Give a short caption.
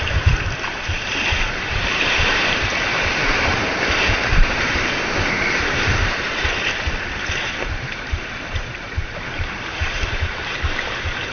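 Sea waves washing and sloshing against rocks at the water's edge, with wind buffeting the microphone and scattered low knocks from the camera being handled.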